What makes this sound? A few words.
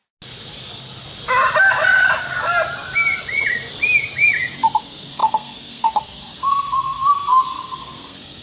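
chicken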